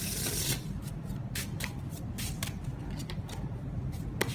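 A deck of playing cards being riffle-shuffled, the cards fluttering together in a dense rush in the first second. Lighter scattered clicks and taps follow as the deck is handled and squared, with a sharper tap near the end.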